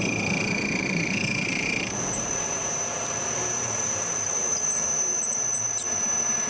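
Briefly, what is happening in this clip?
Metal lathe running, its four-jaw chuck spinning a metal workpiece: a steady mechanical hum with a constant high whine.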